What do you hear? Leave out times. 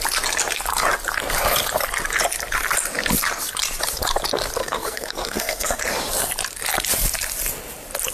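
Rottweiler chewing food and smacking and licking its lips: a close, continuous run of irregular wet smacks and crunchy clicks.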